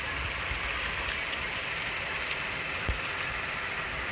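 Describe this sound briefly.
Steady outdoor background hiss.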